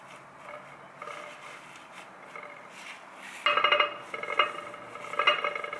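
Paper towel rustling softly as it is pressed over strawberries on a white ceramic serving tray. About three and a half seconds in, the ceramic tray clatters and rings in a few bursts as the towel is lifted off.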